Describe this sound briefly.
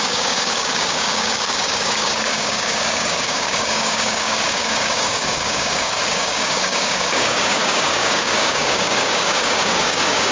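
Fountain water splashing and rushing in a steady hiss: water bells pouring from nozzles, jets falling into a pool, and a sheet of water falling onto a surface.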